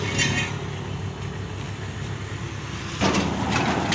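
A large rubber loader tire being handled on a steel rim: a low steady rumble, then from about three seconds in a run of short knocks and scrapes as the tire is worked onto the rim.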